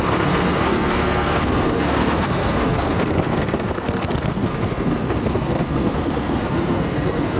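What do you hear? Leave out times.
Motorcycle engine running steadily at cruising speed, with wind rushing over the microphone.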